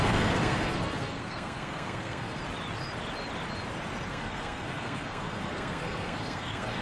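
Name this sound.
ocean waves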